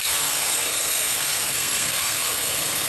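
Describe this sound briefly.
Chopped onion, scallion and sweet peppers sizzling steadily in olive oil in a frying pan as they soften.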